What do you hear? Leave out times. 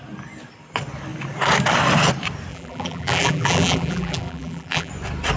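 Metal spatula scraping against a steel plate as it is worked under slices of a soft steamed cake to lift them out: several short scraping strokes.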